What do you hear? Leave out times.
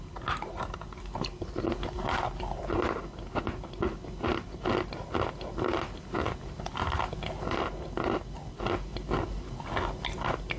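Close-up crunching of a lump of dry white edible clay being bitten and chewed.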